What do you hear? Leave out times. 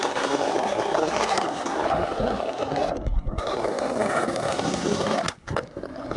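Skateboard wheels rolling over rough, cracked asphalt, a loud, steady gritty rolling noise.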